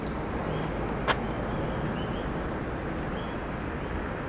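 Night ambience: coquí frogs calling, short high chirps repeating every half second or so over a steady background hiss. A single sharp click about a second in.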